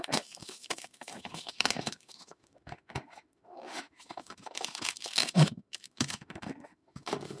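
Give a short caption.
Plastic wrapping crinkling and tearing, with irregular rustling and cracks, as a sealed box of 2014 Topps Tier One baseball cards and its pack are unwrapped and opened.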